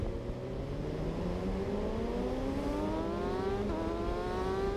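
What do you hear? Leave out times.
Yamaha MT-09 motorcycle's inline three-cylinder engine running at a steady cruise.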